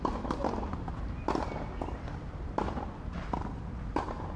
Poznan, downtown, Nosowskiego street, tenis courts - afternoon practice
tennis ball pop right left right, players groaning when smashing the ball
Polska, European Union, 8 July